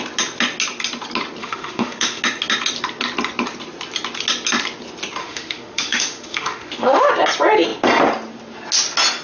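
A spoon stirring in a glass measuring cup, clinking quickly and repeatedly against the glass as melted butter, sugar and vanilla are mixed, with a louder knock against the cup about seven and a half seconds in.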